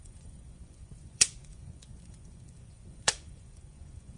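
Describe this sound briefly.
Oak, walnut and hedge (Osage orange) log fire in a fireplace grate crackling.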